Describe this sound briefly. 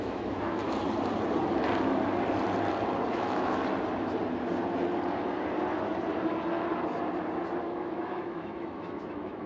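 A pack of short-track racing trucks running at speed, several engines at once.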